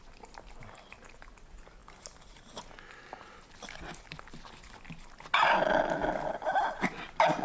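Soft licking and mouth sounds from dogs eating. About five and a half seconds in, a miniature pinscher breaks into a loud, drawn-out grumbling growl in two stretches, begging for its share of the food.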